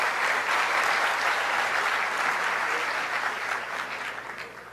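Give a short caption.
Audience applauding.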